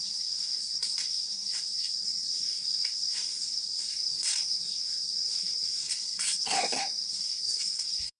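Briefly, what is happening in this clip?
Steady high-pitched chirring of insects.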